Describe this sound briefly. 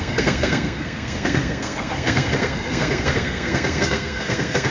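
Wagons and containers of an Aurizon freight train rolling past at speed: a steady loud rumble with a rapid clickety-clack of wheels over the rail joints.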